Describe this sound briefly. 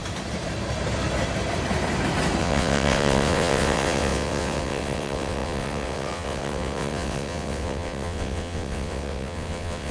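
Freight train cars rolling past.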